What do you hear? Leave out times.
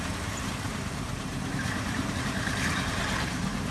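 ZIL-131 army truck's V8 petrol engine running while the truck is stuck deep in mud.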